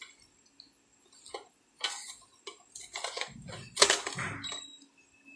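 Hands handling small toy cars and their packaging: scattered light clicks and knocks, the sharpest about four seconds in, with a few soft thumps close to the microphone around then.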